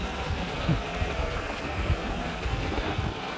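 Running stream: a steady rush of flowing water, with a soft low thud about half a second in.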